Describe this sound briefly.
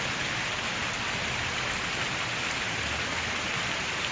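Steady rain falling, an even unbroken hiss with no single drops or other sounds standing out.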